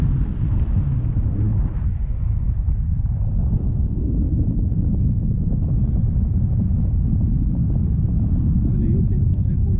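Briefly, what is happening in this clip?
Wind buffeting the action camera's microphone in flight under a tandem paraglider, a loud, steady low rumble.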